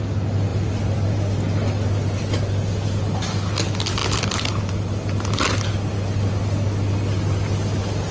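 Supermarket background with a steady low hum, and crinkling, crackling packaging handled by hand about halfway through.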